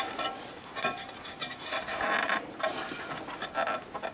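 The metal platter of a Technics SL-5 turntable is being pulled and worked by hand against its tapered press-fit spindle, where it is still stuck. It gives an irregular run of metallic scrapes, rubs and clicks.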